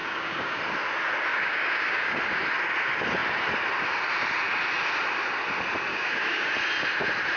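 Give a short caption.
Boeing 737-800's CFM56-7B turbofan engines running at taxi idle.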